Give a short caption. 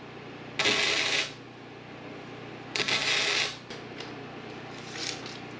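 Electric welder tack-welding a square steel tubing frame.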